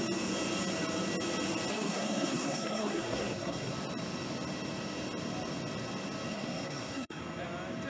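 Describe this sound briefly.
Jet airliner turbines running on the airport apron.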